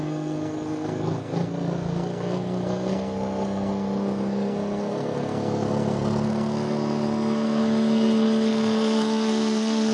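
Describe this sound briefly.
Diesel Dodge Ram pulling truck at full throttle dragging a weight-transfer sled.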